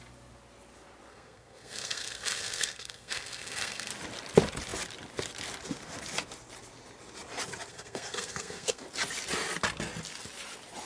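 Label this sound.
plastic wrap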